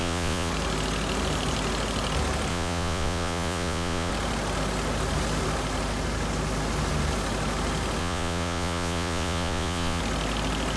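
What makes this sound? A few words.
wheat thresher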